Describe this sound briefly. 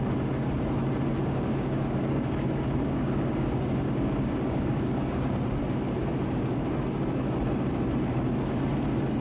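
Big truck's diesel engine running steadily, heard from inside the cab as a continuous low drone with road noise over it.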